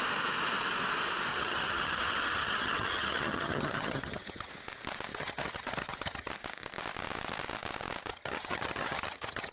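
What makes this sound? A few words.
firework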